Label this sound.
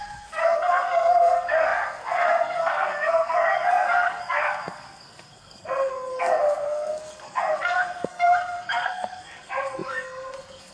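beagle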